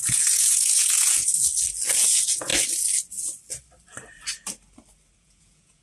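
Tight plastic cling film being torn and pulled off a photo-etch fret: a loud crinkling rip lasting about a second, then shorter bursts of crackling and a few faint clicks.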